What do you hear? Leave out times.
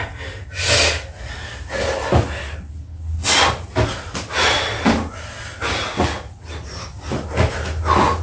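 A man breathing hard from burpees.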